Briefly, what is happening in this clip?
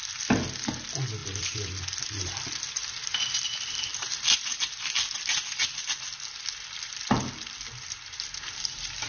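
Spaghetti sizzling in melted butter and sauce in a stainless steel pot: a steady frying hiss, broken by occasional sharp clicks and knocks.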